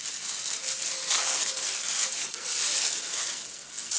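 Tissue paper rustling and crinkling as it is pulled open by hand, in several surges, loudest about one and a half seconds in.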